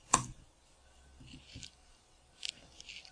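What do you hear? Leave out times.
Computer keyboard keystrokes: sparse, irregular clicks and taps.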